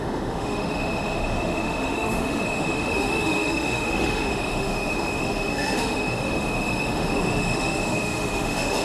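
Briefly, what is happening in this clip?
G subway train pulling into the station and slowing along the platform.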